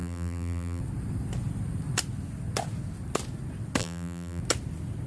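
A series of sharp knocks or strikes, about one every half-second or so, over a steady low rumble.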